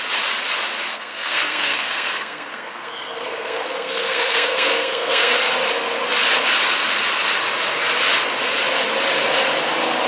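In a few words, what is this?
siren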